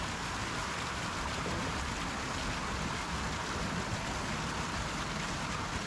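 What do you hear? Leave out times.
Water pouring and splashing steadily down a decorative waterfall, a loud, even rush.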